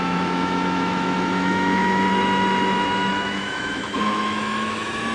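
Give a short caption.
Large-scale radio-controlled OH-6 Little Bird model helicopter spooling up on the ground: a loud motor whine rising slowly in pitch as the rotor speeds up.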